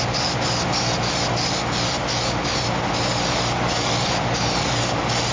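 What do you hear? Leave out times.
Aerosol can of Rust-Oleum chalkboard spray paint hissing as paint is sprayed onto a bamboo cutting board.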